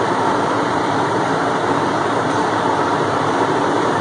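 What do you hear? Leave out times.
Steady, even background noise with no distinct events, like a running fan or air conditioner.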